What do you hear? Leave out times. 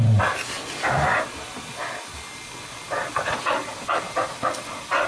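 Two dogs play-wrestling.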